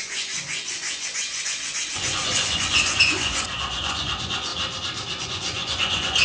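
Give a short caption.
Hand filing and sanding of bare steel bicycle-frame parts: quick, repeated back-and-forth scraping strokes.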